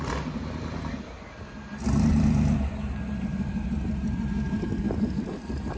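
Rat-rod sedan's engine rumbling as the car drives slowly past, revved once sharply about two seconds in and again near the end.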